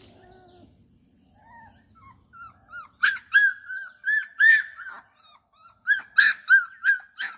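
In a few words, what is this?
puppy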